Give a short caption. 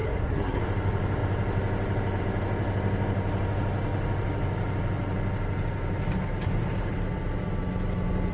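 Mitsubishi Fuso Aero Bus coach (KL-MS86MP, 2002) diesel engine running as the bus drives, heard from inside the bus: a steady low drone with a faint whine that drifts slightly in pitch, and a few light clicks.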